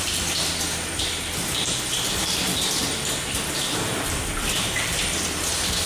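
Water spraying steadily from a hand-held sprayer hose, rinsing a dog in a stainless steel wash tub: a continuous hiss of spray on wet fur and metal.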